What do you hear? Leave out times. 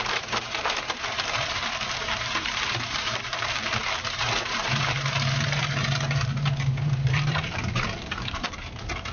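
Rain and hail hitting a moving vehicle's roof and windshield: a dense patter of sharp clicks.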